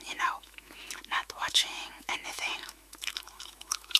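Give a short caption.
Close-miked chewing of Chupa Chups Tutti Frutti gum: many irregular wet mouth clicks and smacks.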